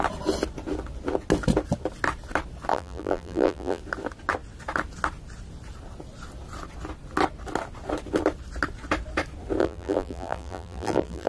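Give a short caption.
Close-up crunching of a clay pot being bitten and chewed.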